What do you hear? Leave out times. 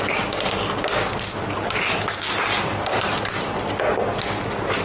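Dense, irregular crunching and crackling that runs on with many sharp clicks.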